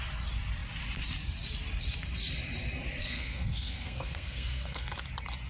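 Wind rumbling on the microphone of a hand-held camera outdoors, with scattered light clicks and taps.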